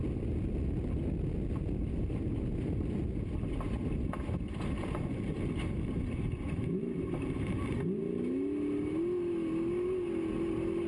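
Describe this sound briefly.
Off-road race car's engine running hard over a rough dirt track, heard from the hood with heavy road and wind noise.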